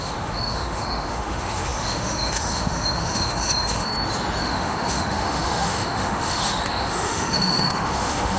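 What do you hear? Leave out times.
Woodland birdsong: small songbirds repeating short high chirps all through, over a steady background hiss. Now and then a faint rustle or click as paracord is pulled and wrapped around green holly sticks.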